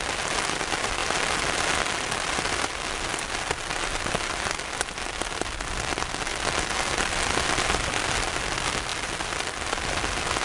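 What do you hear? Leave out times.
Heavy rain falling steadily on a tarp shelter overhead: a dense, even hiss scattered with sharper single drop hits.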